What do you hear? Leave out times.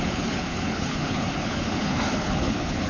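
Excavator's diesel engine running steadily, a continuous low drone.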